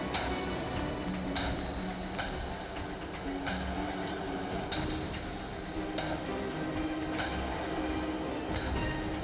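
Dramatic background score: a sharp metallic hit about every second and a quarter over low held notes that step from pitch to pitch, with a thin high ringing tone.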